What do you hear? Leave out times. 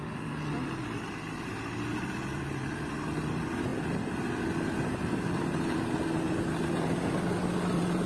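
Heavy truck's diesel engine working under load as it hauls a concrete bridge girder on a long trailer through mud, its pitch rising and easing a few times.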